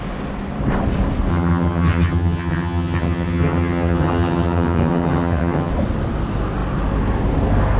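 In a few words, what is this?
wind and traffic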